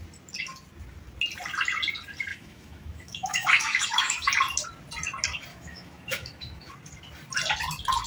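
Apple juice squeezed from mashed apples through a cheesecloth, trickling and splashing into a glass bowl in uneven spurts with short pauses.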